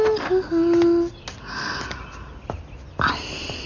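A woman humming a few held notes of a tune, stepping down to a lower note about a second in, followed by the soft rustle and flick of magazine pages being turned.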